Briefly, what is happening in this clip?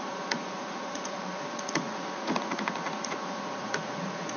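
Irregular light clicks of a computer mouse and keyboard as faces are Shift-clicked one by one, over a faint steady electrical hum.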